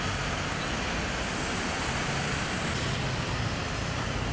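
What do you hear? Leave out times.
Road traffic: cars, vans and city buses moving slowly past, their engines a steady low rumble.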